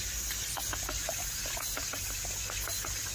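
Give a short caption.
Dogs chewing and crunching small pieces of food taken from a hand.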